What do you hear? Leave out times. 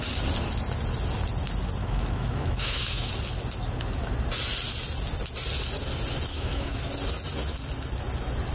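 Balut eggs topped with chili garlic oil sizzling and crackling on a charcoal grill.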